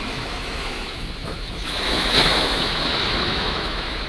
芙蓉澳, Nangan Township - Small pier
Sound of the waves, Small village, Small pier
連江縣, 福建省 (Fujian), Mainland - Taiwan Border, 14 October 2014, 11:35